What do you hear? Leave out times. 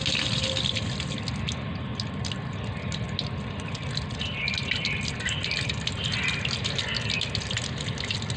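A stream of water pouring out and splashing onto a concrete floor.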